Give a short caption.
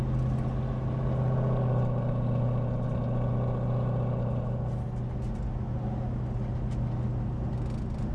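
Turbocharged 5.3-litre LS V8 of a 1968 Pontiac GTO running at low road speed, a steady engine drone heard inside the cabin.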